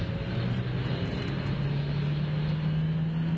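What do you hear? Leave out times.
Tractor engine running at high, steady revs, its pitch stepping up and later dropping back.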